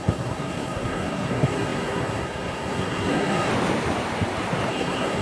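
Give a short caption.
Sea surf breaking and washing on a sandy beach, a steady rushing.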